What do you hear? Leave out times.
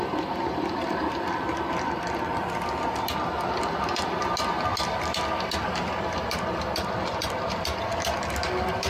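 Model railway bulkhead flatcars rolling past on the track: a steady rolling sound.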